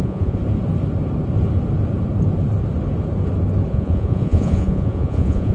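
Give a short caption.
A car driving along, with the steady low rumble of its engine and tyres on the road and a few light knocks along the way.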